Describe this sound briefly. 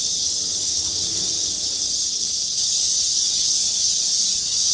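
A chorus of cicadas singing.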